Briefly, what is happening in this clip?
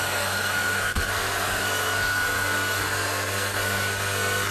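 Bentley engine running steadily on a test bench: a loud, even rush with a steady whine over a low hum.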